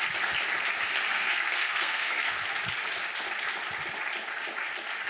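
Audience applauding: many people clapping together steadily, easing off slightly near the end.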